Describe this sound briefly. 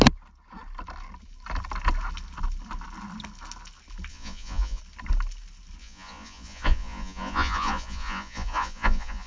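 Muffled underwater sound picked up by a camera in a waterproof housing: water rushing past and low thumps as the diver moves.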